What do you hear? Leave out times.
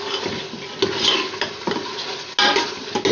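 A spoon stirring and scraping thick beef karahi masala in a pressure cooker pot, with several sharp clinks of the spoon against the pot over a low sizzle of the masala cooking.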